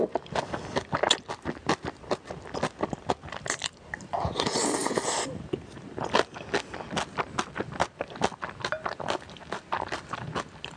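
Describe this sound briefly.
Close-miked eating sounds of spicy stir-fried noodles: wet chewing and lip smacking throughout.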